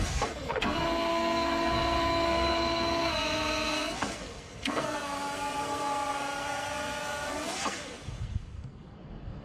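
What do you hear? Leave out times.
Small electric forklift's hydraulic pump motor running in about five bursts as the clamp and mast hydraulics are worked, a whine of several tones whose pitch dips and recovers at each start and stop.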